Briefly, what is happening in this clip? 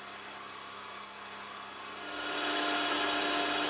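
Milling machine running with a solid carbide end mill side-milling the cast-iron base of a spin indexer. The cut is a steady whirring and hiss, and it grows louder.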